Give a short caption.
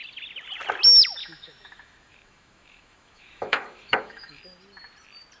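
Male musk duck's display.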